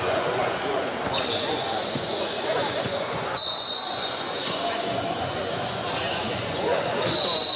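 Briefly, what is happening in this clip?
Basketball game in a large gym: a ball bouncing on the hardwood court, a few short high sneaker squeaks, and players and spectators calling out indistinctly, all echoing in the hall.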